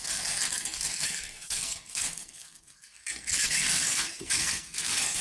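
Thin tissue-like wrapping paper rustling and crinkling as a small packet is unwrapped by hand, in uneven bursts with a short lull about two and a half seconds in.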